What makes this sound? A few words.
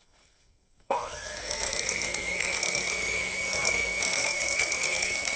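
hand mixer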